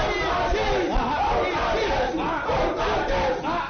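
Several voices shouting together at once, loud and unbroken, a mass shout of prayer called for just before.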